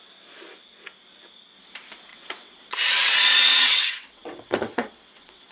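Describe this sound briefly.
Cordless electric screwdriver whirring in short bursts, its pitch rising as it backs screws out of the jigsaw's housing.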